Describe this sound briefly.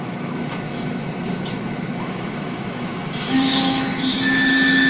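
Small ball-nose end mill on a Willemin Macodel W408B 5-axis mill cutting stainless steel, with the flood coolant spray hissing.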